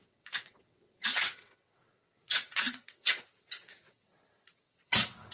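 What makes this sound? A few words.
air rifle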